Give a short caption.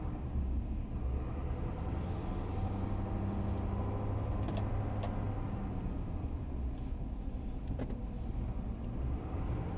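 Truck engine and tyre noise heard from inside the cab while driving, the engine note rising and falling several times as the truck speeds up and slows. A couple of short, sharp clicks are heard along the way.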